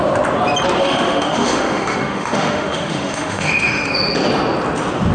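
Celluloid table tennis balls clicking off bats and tables in a large hall with several matches in play. The hits are irregular, each with a short ringing ping, and there is a low thud near the end.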